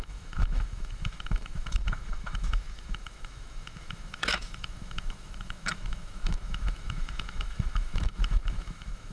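Road bike rolling along a paved path, heard from a handlebar-mounted camera: a steady low rumble of wind and road vibration with a run of small rattling clicks, and one sharp knock about four seconds in, with a lighter one a second and a half later.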